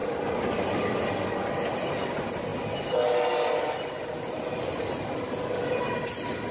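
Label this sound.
freight train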